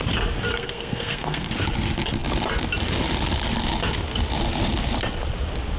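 A hunter climbing into a metal ladder tree stand: irregular light clinks and knocks of hands and gear against the steel frame.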